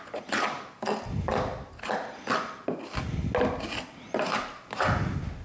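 Dry mouse-nest debris with bits of acorn shell rustling and crackling as it is pulled by hand out of a wooden cash-register drawer's compartments. It comes in repeated scratchy bursts about twice a second, with dull handling knocks underneath.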